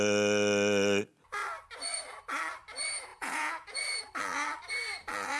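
A man's voice attempting to sing, judged beforehand as hopelessly off-key. He holds one loud 'aaa' note for about two seconds, then breaks into about eight short bursts, each under half a second.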